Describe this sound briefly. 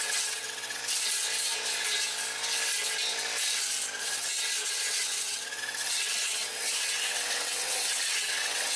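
Four-stroke trimmer engine, a knockoff of the Honda GX50, running hard on a brush-cutter blade, its pitch rising and falling with the throttle as the blade cuts through blackberry brambles.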